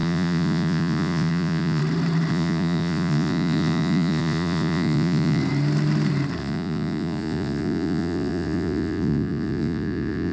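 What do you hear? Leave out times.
Stihl FS90R string trimmer's 4-MIX four-stroke engine running under load as its spinning nylon line cuts through grass, with a steady high whine and an engine note that rises and falls as the line bites into the grass.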